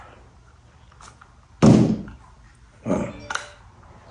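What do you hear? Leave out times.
Handling knocks and clicks from an AEA HP Max .45 calibre air rifle as its magazine is taken out: a few light clicks.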